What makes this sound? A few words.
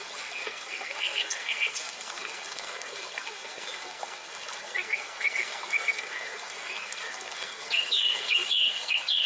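bird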